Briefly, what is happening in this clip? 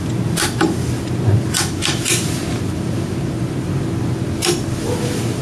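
Small tactile pushbuttons on a 4x4 keypad being pressed, entering the digits of a lock code: sharp clicks in irregular runs, many in close pairs of press and release, over a steady low hum.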